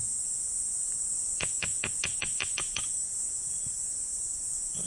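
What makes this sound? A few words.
metal tool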